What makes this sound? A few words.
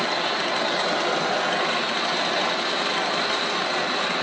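wood lathe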